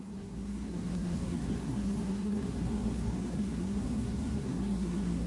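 Steady low mechanical hum of a running motor, swelling during the first second and then holding level.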